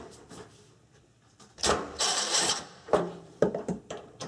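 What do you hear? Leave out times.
Handling noises as tools and a refrigerator's metal rear panel are worked on: scattered clicks and knocks.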